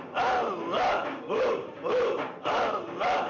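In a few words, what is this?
chanting crowd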